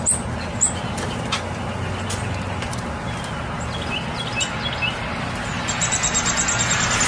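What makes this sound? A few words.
bird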